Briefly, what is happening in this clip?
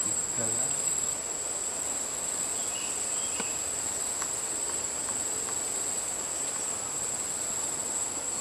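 Steady high-pitched insect trill, one unbroken note, over a faint background hiss.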